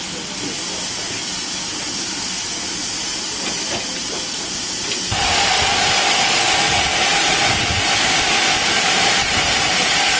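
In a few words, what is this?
steam locomotive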